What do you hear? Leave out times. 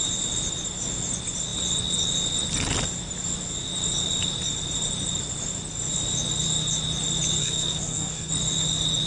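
A night insect chorus: a steady, high, unbroken trill at two pitches.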